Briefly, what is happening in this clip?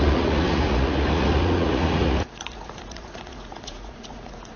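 A train passing on an elevated track.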